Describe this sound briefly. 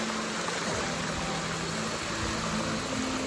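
Fountain jets splashing into an ornamental pond: a steady rush of falling water.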